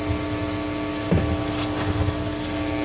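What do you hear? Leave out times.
Steady electrical mains hum from a guitar amp with a Stratocaster plugged in but not being played. About six dull thumps and knocks come through it as the guitar is lifted off and set down.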